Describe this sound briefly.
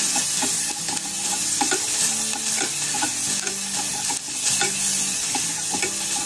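Chopped shallots and garlic frying in hot oil in a pan while being stirred, with a spatula scraping and tapping the pan.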